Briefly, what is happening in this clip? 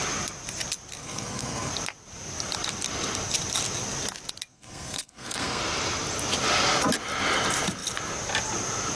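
Light water sloshing and trickling at the side of a small fishing boat.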